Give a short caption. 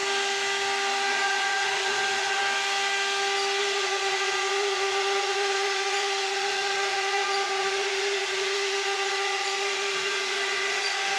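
CNC wood router spindle spinning up.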